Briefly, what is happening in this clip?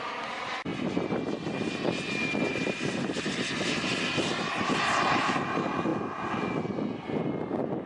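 Turbine engine of an RC model sport jet flying overhead: a rushing jet noise with a thin high whine.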